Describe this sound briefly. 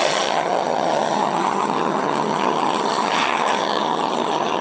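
Jet turbine engine of a radio-controlled F-2A model jet running at high power in flight, a steady rush with a whine that shifts in pitch as the jet manoeuvres.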